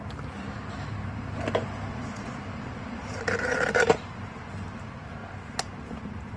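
Blue Bay Shepherd gnawing on a deer leg that is frozen solid: scattered sharp clicks and crunches of teeth on the hard bone and hide, with a short run of scraping clicks about halfway through.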